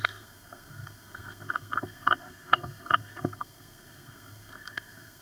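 Footsteps and rustling in dry field grass, with a run of sharp, irregular crackles from about half a second to three seconds in, then quieter.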